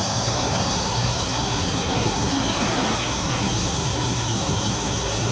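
Steady outdoor background noise: a constant hiss with faint high insect trilling.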